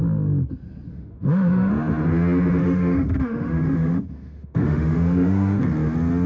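A man imitating a car exhaust with his voice into a handheld microphone, mimicking a BMW M4. He gives one short rev, then two longer held revs, each swooping up in pitch, wavering, and dropping away, with brief gaps between.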